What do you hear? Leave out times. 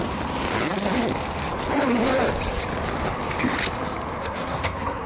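Wide zipper on a Carp Pro Diamond carp tent being drawn along the front wall, in several separate, uneven rasping runs as the wall is zipped into place.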